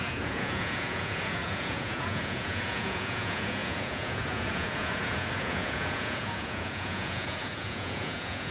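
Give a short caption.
Steady machine noise of a garment factory floor, with industrial sewing machines such as overlockers running without a break.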